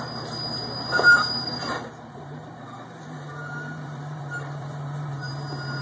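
Rock-crawler buggy's engine running: it eases off about two seconds in, then pulls again at a steady note. A short loud knock comes about a second in.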